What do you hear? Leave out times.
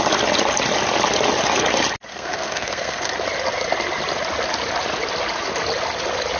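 Small mountain creek trickling and flowing over rocks and through vegetation.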